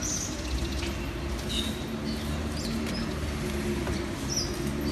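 Outdoor background of a steady low hum, with a few brief, high bird chirps scattered through it.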